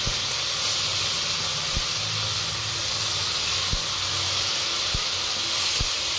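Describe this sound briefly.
Green beans sizzling as they are stir-fried in a metal kadai, with a metal spatula scraping and knocking against the pan.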